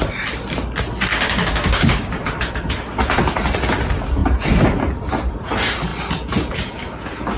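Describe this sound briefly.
Small dog drying itself off by scrambling and rubbing on a shag carpet: quick, irregular scratches and taps of paws and claws.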